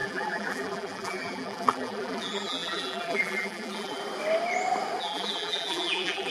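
Forest ambience: birds chirping in short high calls, some sliding down in pitch, over a steady background hiss, with one sharp click about two seconds in.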